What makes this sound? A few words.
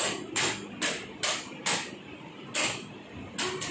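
toy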